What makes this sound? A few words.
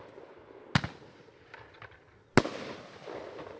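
fireworks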